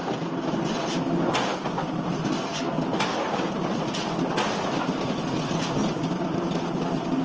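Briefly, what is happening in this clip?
Heavy forging machinery running steadily with a low hum, along with frequent irregular metallic clicks and clanks.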